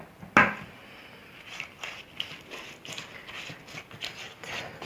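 A knock about half a second in, then a run of soft, faint brushing and dabbing strokes: a silicone pastry brush spreading sauce over crinkled yufka pastry sheets in a baking tray.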